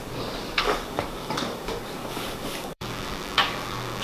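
A few soft, scattered taps and clicks from a large cardboard LEGO set box being handled, over a faint low steady hum.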